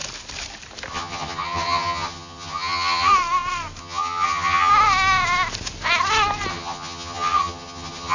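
Sheep bleating in alarm as a wolf attacks the flock: about six quavering bleats one after another, some overlapping, starting about one and a half seconds in, the last one the loudest.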